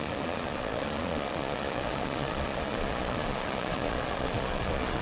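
Snow-fed mountain river running fast over boulders: the steady rushing hiss of white-water rapids close by.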